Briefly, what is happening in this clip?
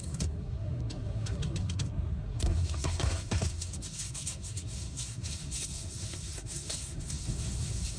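Dishes washed by hand in a stainless steel sink: a steel saucepan and a glass bowl knock and clink against the sink among splashing water, and a dish brush scrubs.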